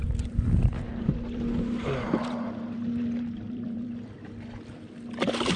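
A hooked bass splashing at the surface beside a kayak near the end, over wind on the microphone and a steady low hum.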